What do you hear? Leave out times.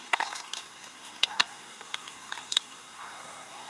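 Plastic toy race car being handled and set down on a concrete sidewalk: irregular sharp clicks and taps.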